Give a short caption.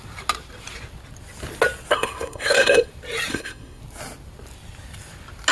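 Plates and utensils clinking and clattering on a camp table as the dishes are handled and packed up.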